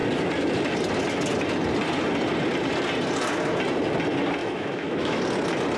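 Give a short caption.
Steam locomotive approaching with a goods train, its exhaust beating regularly.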